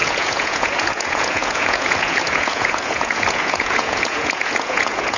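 Audience applauding steadily: a dense crackle of many hands clapping.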